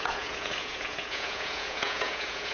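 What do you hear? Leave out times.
Raw pork pieces sizzling in hot oil and sautéed garlic in a steel wok as they are scraped in from a bowl with a wooden spoon.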